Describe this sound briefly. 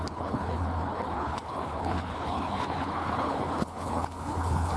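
CFR class 41 electric locomotive drawing a passenger train slowly over the station points, with a steady low hum from its motors and blowers.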